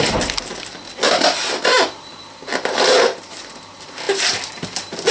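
Cardboard box being handled and turned over, with about five short bursts of scraping and rustling cardboard.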